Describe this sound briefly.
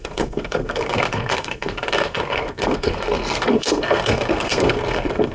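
Clear plastic blister tray crackling and clicking as an action figure is pried out of it and handled: irregular sharp clicks and crinkles, with a couple of louder snaps.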